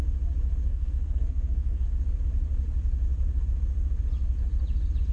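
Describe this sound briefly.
Classic Fiat's engine idling while stationary, a steady low rumble heard inside the cabin.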